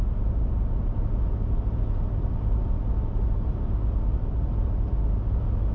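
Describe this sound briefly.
Steady road and engine rumble of a car driving at highway speed, heard from inside the cabin.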